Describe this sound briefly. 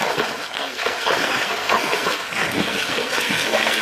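Footsteps splashing through a shallow, rocky stream, with short irregular splashes over the steady rush of the flowing water.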